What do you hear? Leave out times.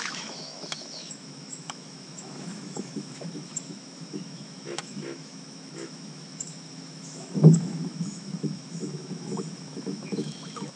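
Kayak paddle strokes splashing.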